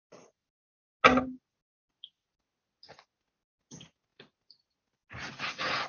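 Mouth sounds of a person chewing a piece of soft goat's cheese: scattered small clicks and smacks, with one louder knock about a second in and a short breathy rush near the end.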